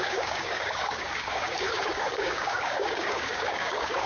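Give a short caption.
Shallow river flowing over its bed, a steady rushing and trickling of water.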